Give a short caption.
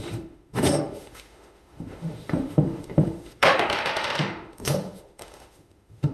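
Metal tools and the aluminium cylinder head of a Honda ATC 90 knocking and clinking on a wooden workbench, in scattered irregular taps.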